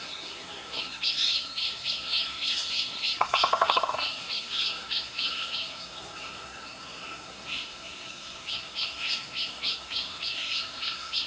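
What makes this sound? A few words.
bird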